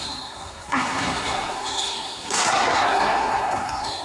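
Racquetball shots echoing in an enclosed court: a sharp pop of the ball about a second in, then a louder smack about two and a half seconds in that rings on through the hall.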